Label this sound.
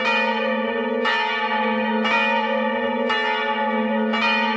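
church bell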